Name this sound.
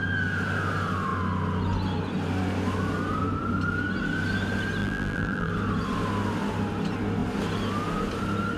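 siren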